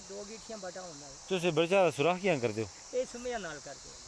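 Men talking, loudest a little over a second in, over a steady high chirring of crickets.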